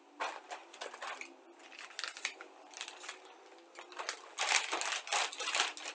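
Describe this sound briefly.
Thin plastic sprue bag crinkling and rustling as it is handled, in irregular bursts.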